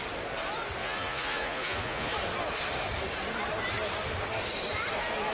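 A futsal ball being kicked and passed on a hard indoor court: several sharp knocks, with short squeaks of players' shoes on the sports floor, over a steady murmur of the crowd in the hall.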